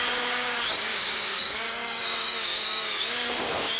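Quadcopter's electric motors and propellers whining in flight, several close tones that dip and climb in pitch as the throttle changes, about a second in and again near the end.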